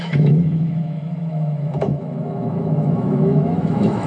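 Car engine revving up and running, with one sharp click about two seconds in.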